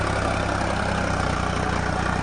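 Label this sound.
tractor engine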